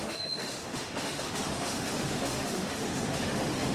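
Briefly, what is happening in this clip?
Steady, loud rolling rumble and rattle of a moving vehicle, with a few brief high squeaks through it.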